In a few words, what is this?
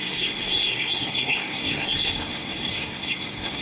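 birds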